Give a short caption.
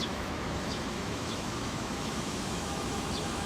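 Railway station platform ambience.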